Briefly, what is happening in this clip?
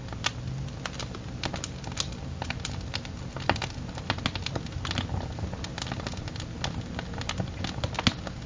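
Apple Pencil tip tapping and stroking on an iPad Pro's glass screen: faint, irregular clicks and light scratches over a low steady hum.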